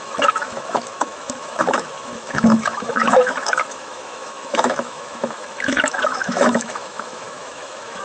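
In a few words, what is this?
water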